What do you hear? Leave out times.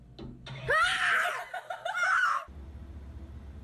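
People screaming in fright.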